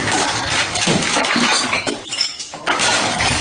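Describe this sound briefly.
Objects being smashed.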